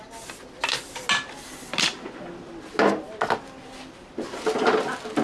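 Bakery kitchen work clatter: a series of separate sharp knocks and clinks of pans and utensils being handled, with a busier run of them near the end.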